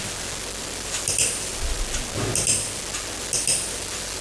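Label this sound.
computer mouse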